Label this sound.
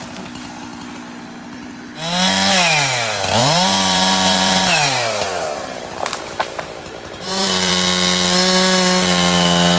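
chainsaw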